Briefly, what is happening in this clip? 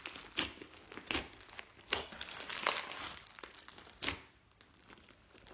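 Slime mixed with beads and glitter being squeezed and stretched by hand, crackling and popping in bursts with quieter gaps between.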